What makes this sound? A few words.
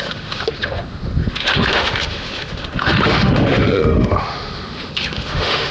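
fish splash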